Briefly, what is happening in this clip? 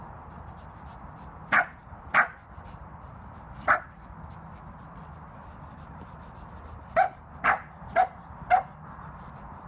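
Small dog giving eight short, sharp barks while play-fighting with another dog.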